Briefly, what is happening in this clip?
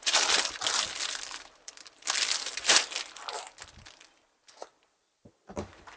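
Sarees being handled.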